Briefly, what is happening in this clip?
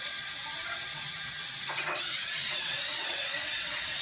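Small electric motors and plastic gearing of a remote-controlled Lego Technic Volvo L350F wheel loader whirring steadily as it drives and works its bucket arm, with scattered gear clicks. The motors stop briefly a few times.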